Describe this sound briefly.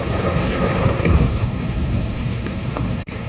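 Butter melting and sizzling in a hot wok on a portable gas stove.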